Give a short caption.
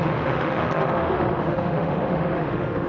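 Lockheed Martin F-22 Raptor's two Pratt & Whitney F119 turbofans in afterburner as the fighter flies away.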